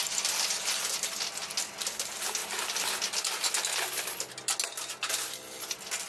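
Quarters clinking and clattering inside a coin pusher machine as coins drop and slide across the metal shelves: a dense, steady run of small metallic clicks. Faint steady tones join in the second half.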